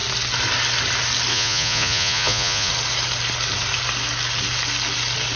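T-bone steaks shallow-frying in oil over high heat in an open pan: a loud, steady, dense sizzle.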